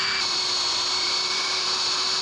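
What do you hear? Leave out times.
Black & Decker corded electric drill spinning a sanding disc, with the rasp of sandpaper on wood, sanding burrs off the top edges of a wooden frame. The motor whine holds a steady pitch.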